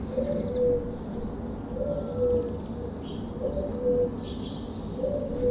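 A dove cooing: the same two-part phrase, higher then lower, comes four times at even spacing of under two seconds. Faint high twittering from swallows and other small birds runs over it.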